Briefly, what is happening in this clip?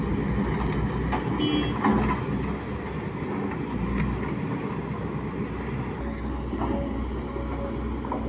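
Diesel engines of crawler excavators running under load, with a few sharp metallic clanks from buckets and steel tracks on rock.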